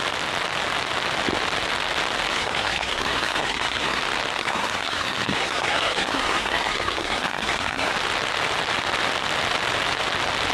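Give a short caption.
Steady rain falling, a dense patter of drops, with a few heavier drops ticking out now and then.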